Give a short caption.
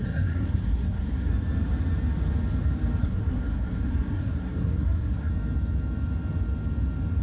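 Boeing 737-900's CFM56 jet engines spooling up, heard from inside the cabin.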